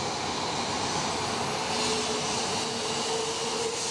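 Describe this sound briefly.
A 700 series Shinkansen pulls out of the station and runs past along the platform, picking up speed. Its motor whine glides slowly in pitch over a steady rolling rush, with two spells of louder hiss.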